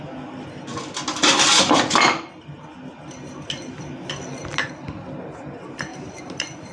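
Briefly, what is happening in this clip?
Wooden rolling pin rolling out pizza dough on a floured board.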